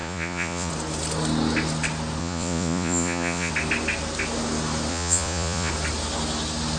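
Shrew twittering: short, high-pitched squeaks, often in quick runs of several a second, over a steady low hum.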